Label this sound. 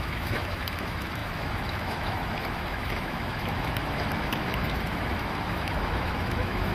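ambient noise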